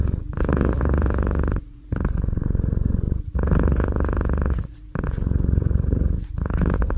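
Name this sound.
cat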